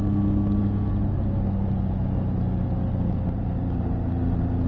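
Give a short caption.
Triumph Tiger 800 XCA's 799 cc inline-triple engine running steadily while riding.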